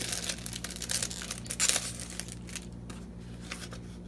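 Thin clear plastic sleeve crinkling as a notepad is pulled out of it. The crinkling is loudest in the first two seconds, then thins to faint rustles.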